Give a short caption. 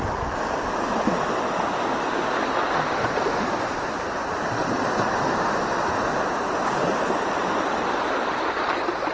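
Shallow saltwater swishing and sloshing around the legs of someone wading the flats, in a long stretch.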